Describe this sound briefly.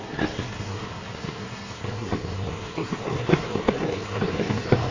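Volcanic eruption of Kelud: a low rumble with dense crackling and popping.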